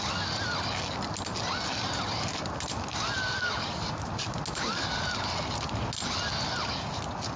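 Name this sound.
exoskeleton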